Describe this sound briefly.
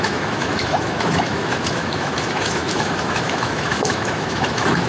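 Boiled chicken being pulled apart by hand.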